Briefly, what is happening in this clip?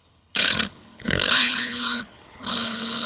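Pigs grunting and squealing: a long run of separate calls, some low grunts and some high-pitched squeals.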